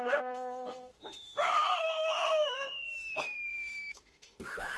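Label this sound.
dog and laughter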